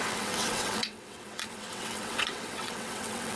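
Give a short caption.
A few light clicks and rustles as a plastic plug-in power adapter and its cable are handled, over a faint steady hum.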